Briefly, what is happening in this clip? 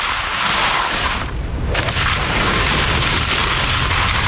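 Wind rushing and buffeting over the microphone during a fast downhill run on snow, with edges scraping over chopped-up, uneven snow.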